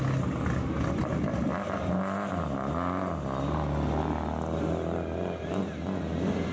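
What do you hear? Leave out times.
Ferrari 250 GT SWB 'Breadvan''s V12 running at idle, with repeated blips of the throttle making the revs rise and fall several times as the car pulls slowly away.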